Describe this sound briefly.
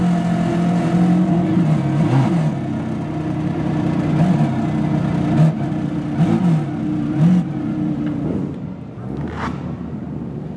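Maserati MC12's V12 engine idling steadily.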